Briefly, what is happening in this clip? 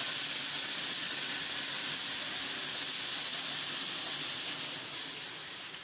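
Heavy rain coming down hard, a steady loud hiss of a downpour.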